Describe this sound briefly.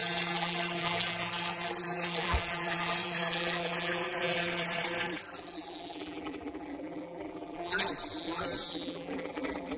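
String trimmer running at full speed, cutting long grass.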